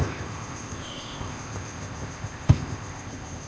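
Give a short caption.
An insect trilling steadily in a high, evenly pulsing tone.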